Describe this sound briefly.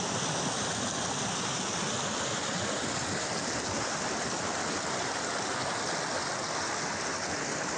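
White water of a rocky waterfall cascade rushing and tumbling over boulders, a steady loud rush.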